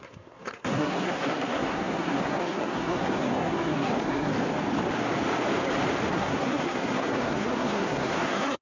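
Footsteps crunching on a gravel path. They give way suddenly to a loud, steady rushing of surf and wind, which cuts out for a moment near the end.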